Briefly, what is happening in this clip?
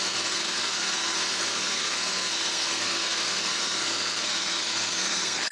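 Three small air compressors running together, a 12-volt car tyre inflator, a nebulizer compressor and a vacuum-sealer pump, each blowing up a party balloon with a loud, steady mechanical drone.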